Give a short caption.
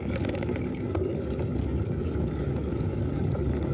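Mountain bike descending a loose, stony dirt road at speed: wind rushing over the microphone with the tyres rolling and rattling over gravel, a steady dense rush broken by scattered sharp clicks and knocks.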